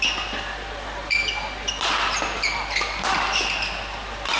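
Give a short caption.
Badminton rally: rackets striking the shuttlecock.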